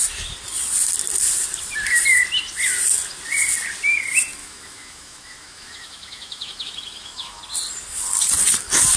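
Garden ambience with small birds chirping in short calls about two to four seconds in, followed by a brief rapid trill. Near the end comes a louder rustle of leaves brushing against the phone.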